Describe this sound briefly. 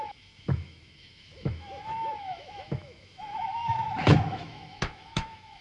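Night ambience on a film soundtrack: a steady high chirring drone, a thin wavering hoot-like tone that rises and falls several times, and scattered sharp knocks at irregular intervals.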